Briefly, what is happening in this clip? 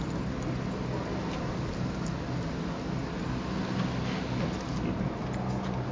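A steady low engine-like hum, such as a vehicle running, throughout. Scattered light clicks and jingles, like keys or small objects being handled, sit on top of it.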